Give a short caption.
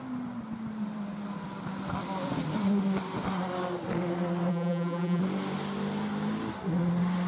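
Race car accelerating hard past on full throttle.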